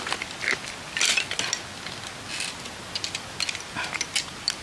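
Light clicks, taps and rattles of bamboo sticks, a plastic bottle and a wire-mesh bicycle basket being handled and set down, loudest in a short cluster about a second in.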